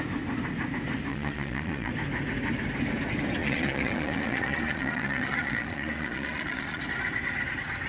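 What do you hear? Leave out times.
Railway carriages rolling slowly past, their wheels clicking steadily over rail joints and pointwork.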